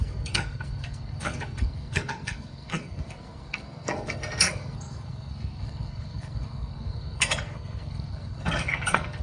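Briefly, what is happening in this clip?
Irregular metal clicks, clanks and rattles from a steel engine hoist and dump cart being handled and adjusted under the weight of a wooden utility pole.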